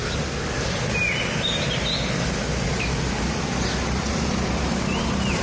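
A few short bird chirps, a cluster of them about a second in and two more near the end, over a faint steady outdoor rushing noise.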